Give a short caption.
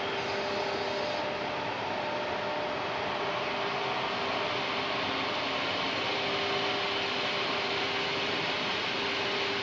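Nesting CNC wood router running with its vacuum and dust extraction: a steady rushing noise under a constant whine that swells and fades.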